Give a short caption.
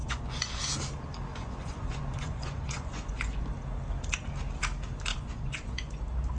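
Close-miked chewing and biting of a stir-fry of greens and shrimp with rice: a dense, irregular run of crunches, clicks and wet mouth sounds, over a steady low hum.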